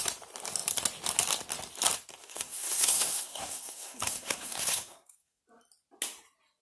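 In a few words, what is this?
drawing supplies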